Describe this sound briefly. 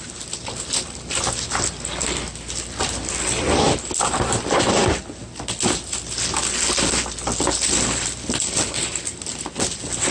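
Hand in a thin plastic glove tossing and kneading fresh winged spindle-tree leaves through thick red-pepper paste in a plastic bowl: wet rustling and crinkling of leaves and glove. A few separate taps come first.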